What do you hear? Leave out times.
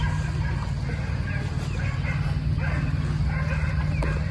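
Dogs barking and yipping faintly over a steady low rumble.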